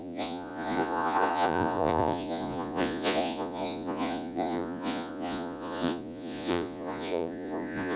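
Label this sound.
pouring tea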